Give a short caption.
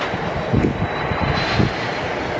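Aero L-39 Albatros jet's single turbofan engine running as the jet rolls along the runway: a steady rushing noise with a faint high whine. Irregular low rumbles rise through it.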